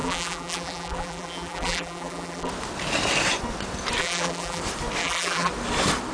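Antique Willcox & Gibbs chain-stitch sewing machine worked by hand at its handwheel: a few light clicks, then several short rasping rubs from the mechanism, the longest about five seconds in.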